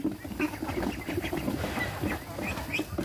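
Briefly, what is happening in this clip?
A flock of domestic ducks quacking, many short calls overlapping one another.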